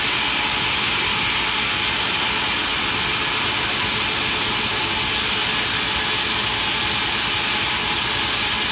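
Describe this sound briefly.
Sawmill band saw running and ripping a wooden plank lengthwise: a steady, even hiss-like noise that keeps up without a break.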